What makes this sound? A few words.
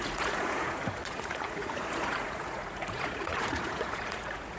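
ocean waves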